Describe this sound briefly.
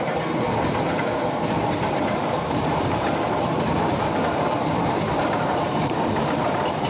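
DP-DNW-1 electric welded-wire mesh machine running: a steady mechanical clatter with a regular, repeating clack as the welding head and wire feed cycle, over a thin steady high tone.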